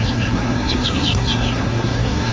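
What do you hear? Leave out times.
A brood of young chickens peeping in many short, high chirps, in scattered clusters, with a few sharp clicks among them. A steady low hum runs underneath.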